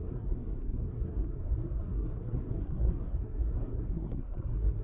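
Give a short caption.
BMW 318is (E36) 1.8-litre four-cylinder engine running under load at track speed, heard from inside the cabin mixed with road and wind noise; the sound stays steady.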